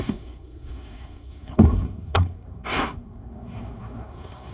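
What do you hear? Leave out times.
Handling noises.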